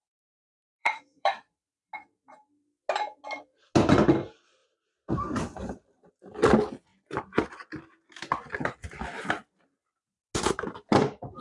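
A wooden spoon taps several times against the rim of a glass mixing bowl, short clicks with a faint ring, knocking off crumbly crust dough. From about three and a half seconds in comes a run of louder thumps and rustling handling noises.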